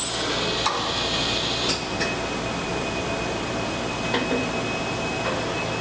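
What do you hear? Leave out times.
PCB drilling machine with its panel autoloader at work: a steady machine hum and hiss, with scattered clicks and knocks as the loader arm picks and places panels.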